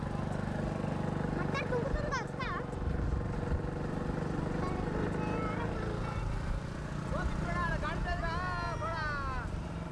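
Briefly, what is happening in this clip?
Small commuter motorcycle engine running at a steady speed while being ridden along a dirt road, with voices calling out over it at times.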